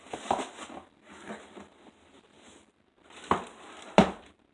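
Rustling and crinkling as a cardboard box and packaging are handled, with two sharp knocks about three and a half and four seconds in, the second the louder.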